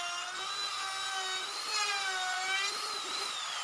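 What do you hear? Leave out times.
Makita electric router running with a high whine as it cuts along the edge of a wooden cabinet door panel, its pitch wavering with the load.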